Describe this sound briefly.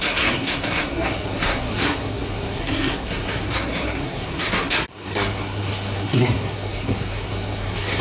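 Plates and cutlery clinking in scattered, irregular clatters over a steady low hum.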